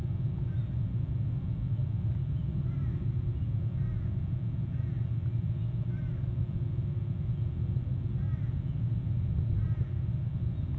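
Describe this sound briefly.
Steady wind rumble on the microphone.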